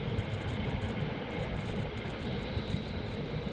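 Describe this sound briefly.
Hokuriku Shinkansen train heard from inside the passenger cabin at running speed: a steady, deep rumble of wheels and air, with a few faint steady high tones over it.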